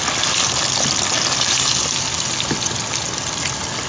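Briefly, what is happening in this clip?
Fish pieces deep-frying in hot oil in a pan, a steady crackling sizzle. A few sharp clicks come from metal tongs against the pan as the fish is turned and lifted out.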